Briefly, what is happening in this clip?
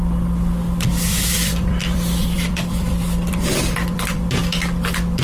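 Tarot cards being gathered up off a wooden table: a string of light clicks and taps as the cards are picked up and knocked together.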